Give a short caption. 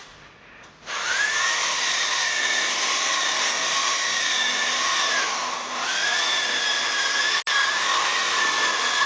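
Handheld electric drill spinning a round scrubbing brush against foamed sofa fabric, a steady motor whine that sags in pitch under load and picks back up several times.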